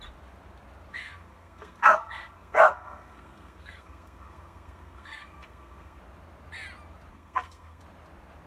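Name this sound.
animal call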